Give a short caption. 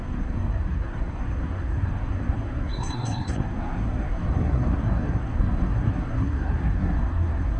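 Road traffic passing steadily.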